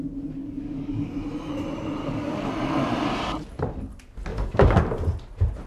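A low steady drone that swells into a rising, building crescendo, cut off suddenly about three and a half seconds in, followed by a few dull thuds.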